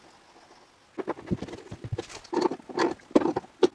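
Irregular metal clinks and taps of hand tools working a brass gas shutoff valve onto a black iron gas pipe fitting. They start about a second in and come several to the second.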